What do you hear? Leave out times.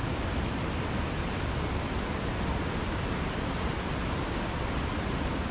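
Kuthungal waterfall in full monsoon flow and the flooded river below it rushing as a dense, steady noise.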